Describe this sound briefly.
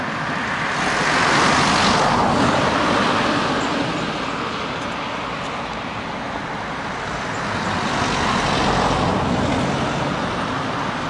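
Road vehicles passing in three swells of tyre and engine noise that rise and fade, with a distant diesel locomotive beneath them.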